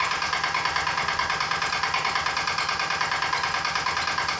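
Wilesco D6 toy steam engine idling with no real load, its steam exhaust chuffing in a fast, even rhythm of about five or six beats a second.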